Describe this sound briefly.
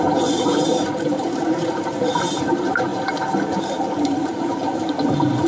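Underwater ambience.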